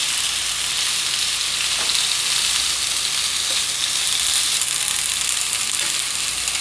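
Raw skewered shrimp sizzling on the hot ribbed plate of a preheated George Foreman contact grill: a steady hiss that gets louder near the end.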